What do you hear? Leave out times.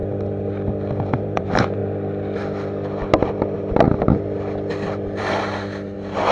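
Aquarium heard through an underwater camera: a steady low hum with evenly spaced overtones, from the tank's running equipment, under clusters of sharp clicks, knocks and scrapes as the camera in its housing is moved about and knocks against the tank's stones and glass.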